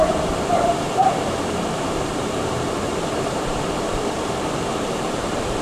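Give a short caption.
Steady hissing background noise.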